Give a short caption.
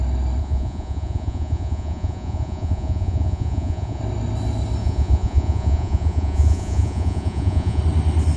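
EMD WDP-4D diesel locomotive approaching slowly, its engine running with a steady low throb that grows louder as it nears.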